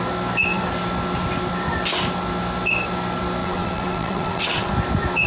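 Camera shutter firing three times, about two and a half seconds apart, with short high beeps between the shots, over a steady low hum.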